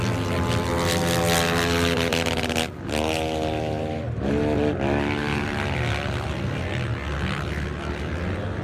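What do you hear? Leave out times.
Racing quad engines on an ice track, revving hard.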